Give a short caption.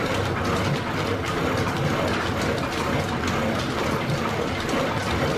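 Flat-belt-driven Brown & Sharpe milling machine running under power feed, taking a light cut: a loud, steady mechanical running noise with a fast, fine rattle.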